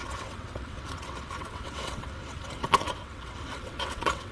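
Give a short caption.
Irregular rustling, scraping and light knocks of a cardboard tissue box being pushed and lifted over pellet bedding in a plastic tub, with a steady low hum underneath.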